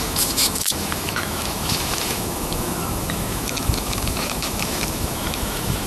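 Two sharp clicks about a second apart, then a few faint small ticks over a low hiss: hands handling a Canon DSLR and the phone filming it.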